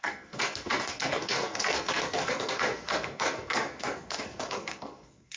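Small audience applauding, starting right away, then thinning out and fading away near the end.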